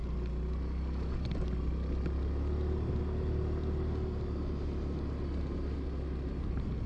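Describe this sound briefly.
Scooter engine running while riding over a rough sand track, its pitch rising and falling with the throttle.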